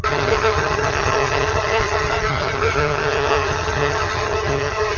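Flies buzzing in a continuous drone whose pitch wavers, starting just after the beginning.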